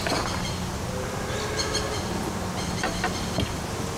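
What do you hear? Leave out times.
Rapid runs of high, pulsed chirping calls from wild animals in the background. Light knocks and clicks of a wooden stick and cord being handled on a plank table.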